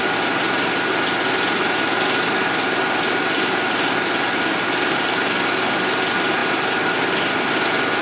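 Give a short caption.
A steady mechanical running noise: an even hiss with a constant high whine, unchanging throughout.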